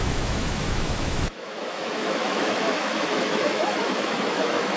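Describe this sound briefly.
Roar of the Horseshoe Falls, water pouring over the brink as a steady rushing noise.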